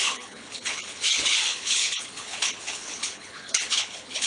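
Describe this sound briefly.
A cut sheet-metal repair piece being handled and clamped in a bench vise: irregular metallic clanks, rattles and scrapes of thin metal against the vise and bench.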